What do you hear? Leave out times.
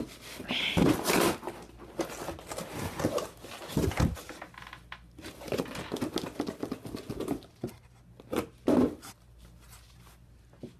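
Cardboard shipping box being torn open and rummaged through by hand: flaps and packing tape ripping, cardboard rustling and crinkling in irregular bursts with short pauses and a few sharper cracks.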